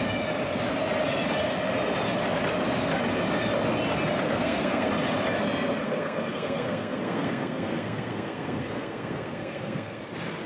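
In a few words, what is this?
freight train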